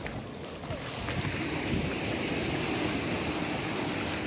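Small waves breaking and washing up over a sandy beach: a steady rush of surf that grows a little louder about a second in.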